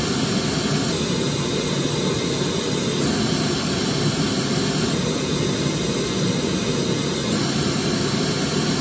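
Steady test noise, a full-range hiss, played through Blue Sky Sat 6.5 studio monitors for spectrum analysis. About every two seconds the top end changes slightly as playback switches back and forth.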